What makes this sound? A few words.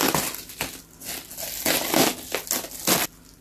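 packaging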